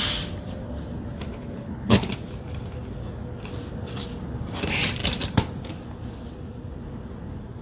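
Plastic Transformers toy cars being moved and turned by hand on a tabletop: light rustling and handling noise, with a sharp tap a little over one and a half seconds in and another about five seconds in.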